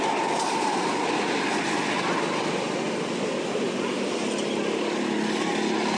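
Steady background noise: an even hiss and drone with no distinct event.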